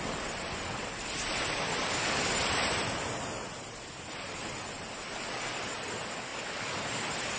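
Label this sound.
ocean waves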